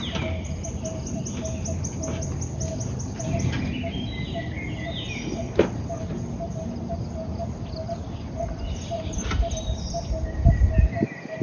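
Birds chirping and trilling in a pine forest over a steady high-pitched buzz and a low outdoor rumble, with a short pulsing note repeating several times a second. A sharp knock about halfway through and a few thuds near the end.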